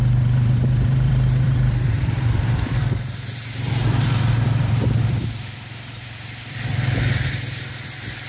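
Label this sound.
tuk-tuk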